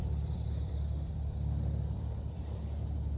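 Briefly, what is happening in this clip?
Wind rumbling on the microphone, a steady low rumble that swells and eases.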